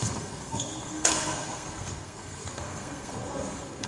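A badminton racket strikes a shuttlecock once, a single sharp crack about a second in that rings briefly in the hall. Faint voices are heard in the background.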